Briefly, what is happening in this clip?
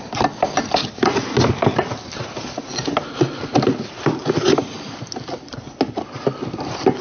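Irregular clicks, knocks and rattles of hand tools and metal and rubber engine parts being handled while coolant hoses are taken off an engine.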